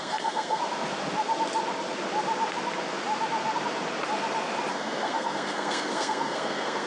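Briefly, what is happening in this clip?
Outdoor ambience.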